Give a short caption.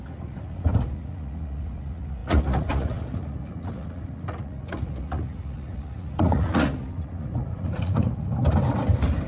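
A CNG-powered McNeilus rear-loader garbage truck running steadily while trash is loaded, with about a dozen irregular bangs and thuds of cans and bags hitting the hopper.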